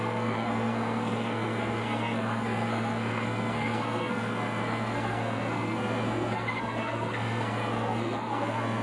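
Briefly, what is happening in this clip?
Fire truck engine running at a steady speed to drive its water pump, a constant low hum, under the shouting and chatter of many people.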